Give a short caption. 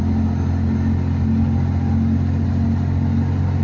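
Scania N113DRB double-deck bus's rear-mounted six-cylinder diesel engine and road rumble heard from inside the passenger saloon as the bus cruises steadily.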